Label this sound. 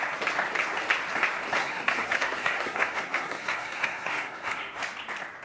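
audience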